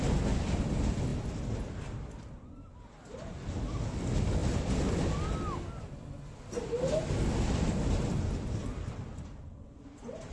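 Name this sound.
wind noise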